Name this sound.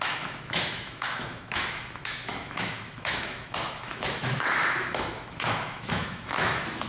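clapping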